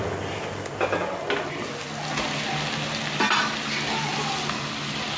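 Eggplant and tomato pieces frying in a nonstick pan and being stirred with a spatula: a low, steady sizzle with scattered scrapes and clicks of the spatula on the pan, the loudest knock a little past halfway.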